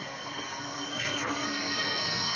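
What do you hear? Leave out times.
Bombardier Flexity 2 tram approaching and passing close by on street track.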